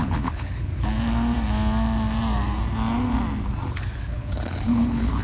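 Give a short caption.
A boy imitating a gas string trimmer's engine with his voice: a few short sputtering buzzes.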